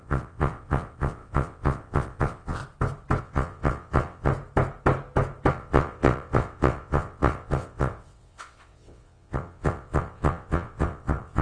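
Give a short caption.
A powder-filled cardboard carton of starch knocked down again and again on a table to pack the powder tight.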